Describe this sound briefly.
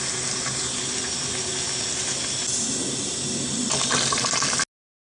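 Pot of lentil-and-beef haleem bubbling steadily at a simmer.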